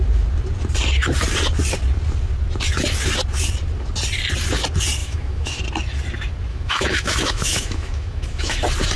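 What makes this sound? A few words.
book pages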